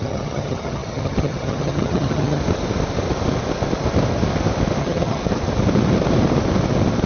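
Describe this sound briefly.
Triumph Tiger 800 XCx motorcycle riding along an unpaved road: a steady rush of wind on the microphone over engine and tyre rumble.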